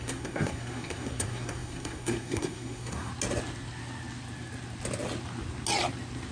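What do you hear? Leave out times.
Metal spoon stirring water spinach leaves in an aluminium pot, with a few sharp clinks against the pot.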